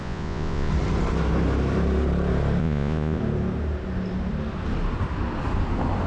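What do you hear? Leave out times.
Street traffic: a motor vehicle passing.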